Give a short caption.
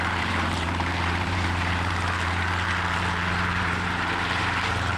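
Robinson R22 Beta helicopter landing.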